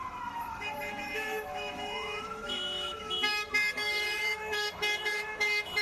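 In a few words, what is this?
vehicle horns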